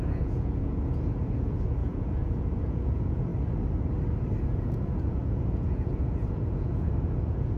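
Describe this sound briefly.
Steady cabin noise of a Boeing 737 MAX 9 descending, heard from a window seat over the wing: a loud, even rumble of airflow and its CFM LEAP-1B engines.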